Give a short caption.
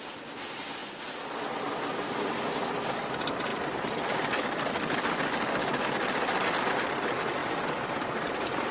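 Water from an automatic car wash spraying and drumming on a car's windscreen and body, heard from inside the cabin.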